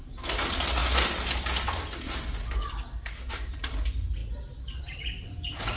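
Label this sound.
water splashing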